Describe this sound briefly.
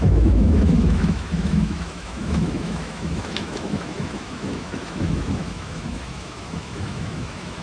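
Steady rain falling.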